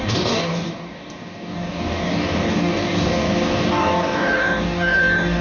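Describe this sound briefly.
Hydraulic metal-chip briquetting press running.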